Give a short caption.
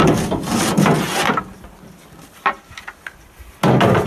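Paddles and gear being handled and set into a metal canoe: scattered knocks and clunks.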